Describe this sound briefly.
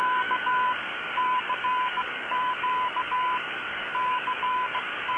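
Morse code beeps from a shortwave broadcast received in AM: a tone keyed on and off in long and short elements, over steady shortwave hiss and a constant higher whistle, with the narrow, tinny sound of AM shortwave audio.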